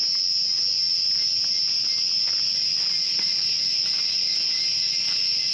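Jungle insects buzzing in a steady, unbroken high-pitched chorus, really loud.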